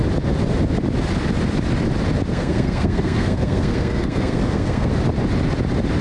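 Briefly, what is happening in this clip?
Steady road and wind noise of a car driving at highway speed, with wind rumbling on the microphone.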